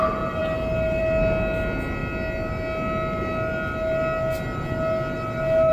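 Electric motor whining steadily at one pitch.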